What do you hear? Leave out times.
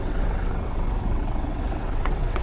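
Wind buffeting the camera microphone in a steady low rumble, with scattered light clicks of footsteps on rocky limestone ground.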